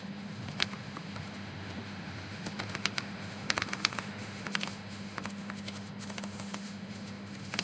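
Wash mitt scrubbing a snow-foamed alloy wheel: faint scattered wet clicks and squelches, a few in quick clusters, over a low steady hum.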